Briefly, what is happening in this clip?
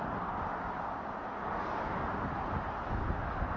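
Road traffic of heavy lorries and cars passing on a dual carriageway.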